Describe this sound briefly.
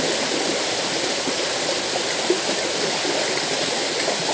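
River water flowing: a steady rushing of the current.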